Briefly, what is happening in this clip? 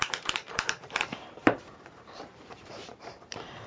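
Hand-handling sounds of a small mitred plywood drawer box being pressed together for gluing: quick clicks, taps and rustling scrapes.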